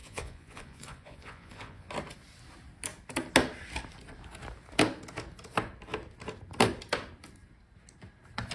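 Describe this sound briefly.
A small screwdriver turning out the laptop's bottom-case screws, with irregular clicks and taps of the bit and loose screws against the case.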